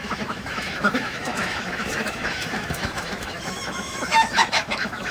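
A flock of white domestic ducks feeding on azolla from a metal bowl: busy, rapid clicking and dabbling of bills in the wet greens, with a few loud quacks about four seconds in.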